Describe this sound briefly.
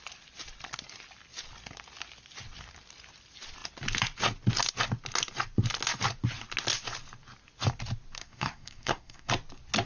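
Slime being stretched, pulled apart and pressed by hand, crackling and popping in quick runs of sharp clicks with sparser pops between.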